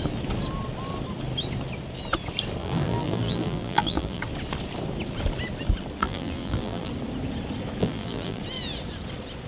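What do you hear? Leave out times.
A flock of small grass finches, Gouldian finches among them, giving many short, high chirps and twitters over a steady low background rumble.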